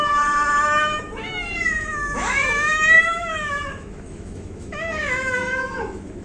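Domestic cats meowing: a run of about five long, drawn-out meows one after another, with a short pause about three and a half seconds in.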